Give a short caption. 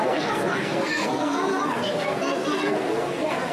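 Crowd chatter: many voices talking over one another, children's among them.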